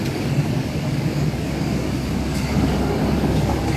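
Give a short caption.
Trams running past close by on street rails: steel wheels rumbling and rattling over the track, a low motor hum, and a few clicks.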